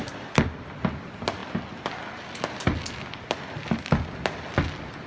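Aerial fireworks shells bursting in quick, irregular succession, about three sharp bangs a second, each with a low boom.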